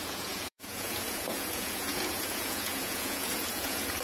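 Sliced onions sizzling steadily in hot oil in a steel kadai, being fried until brown and crisp, with a few clicks of a slotted spoon stirring them. The sound drops out briefly about a second in.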